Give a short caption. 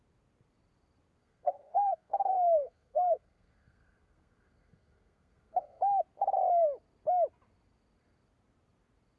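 Spotted dove cooing.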